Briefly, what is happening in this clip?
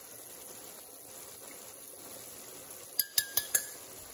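A wooden spatula stirs mutton pieces and curry powder in a pan, scraping and knocking against it.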